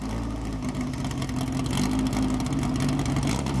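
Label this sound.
car engine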